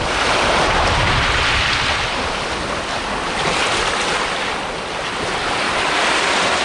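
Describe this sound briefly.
Sea waves washing up onto a beach, swelling and fading, with wind buffeting the microphone in low rumbling gusts.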